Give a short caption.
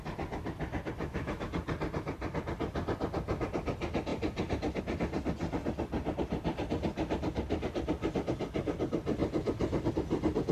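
GWR 0-6-0 pannier tank steam locomotive hauling a passenger train, its exhaust chuffing in a steady rhythm and growing louder as it approaches.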